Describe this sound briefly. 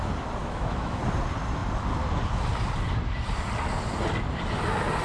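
Steady low rumble of inline skate wheels rolling on a concrete sidewalk, mixed with street traffic noise.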